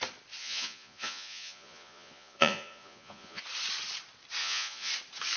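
Hands rubbing dry spice rub into raw beef short ribs on an aluminum sheet pan, a series of soft swishing strokes, with one sharp knock about halfway through.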